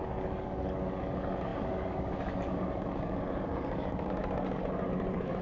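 An engine running steadily and close by, with an even hum over a haze of wind and water noise.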